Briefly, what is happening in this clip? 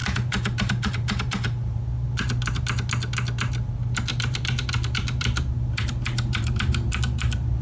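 Cherry MX Blue switches on a full-size Ducky One Two Skyline mechanical keyboard clicking under fast two-handed typing. The keystrokes come in quick runs broken by short pauses.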